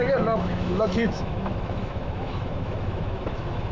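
Street background with people talking briefly at the start, over a low, steady idling vehicle engine that fades out about two seconds in.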